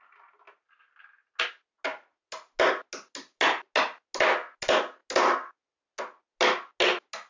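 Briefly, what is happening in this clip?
Small metal magnetic balls clicking and snapping together as they are handled and pressed into place.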